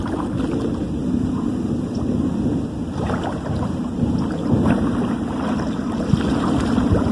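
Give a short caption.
Wind buffeting the microphone over open water, a steady low rumble with occasional soft gusts and faint water movement.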